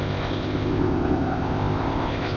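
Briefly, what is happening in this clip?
Dirt bike engine running while riding, heard loud and steady through a helmet-mounted camera along with the rush of riding.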